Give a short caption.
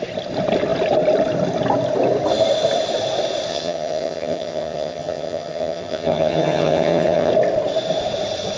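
Scuba diver breathing through a regulator underwater.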